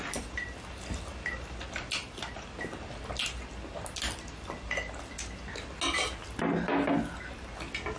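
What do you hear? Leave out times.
Metal forks and spoons clinking and scraping against the dish as instant noodles are twirled and scooped, in many short sharp clicks, with a few longer bursts of noodle slurping.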